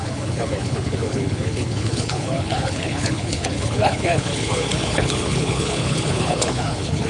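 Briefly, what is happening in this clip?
A large knife chopping and slicing fish on a wooden chopping block, with sharp knocks at irregular intervals as the blade hits the wood. Behind it is the chatter of a busy market crowd and a steady low rumble.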